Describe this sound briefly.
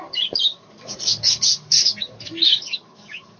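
A flock of budgerigars chattering and chirping in rapid runs of short, high calls.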